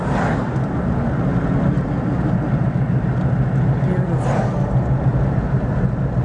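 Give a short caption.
Steady car road and engine noise heard from inside the cabin of a moving car.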